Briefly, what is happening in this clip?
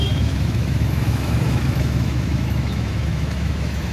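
Steady low rumble of road traffic and vehicle engines, with no distinct events standing out.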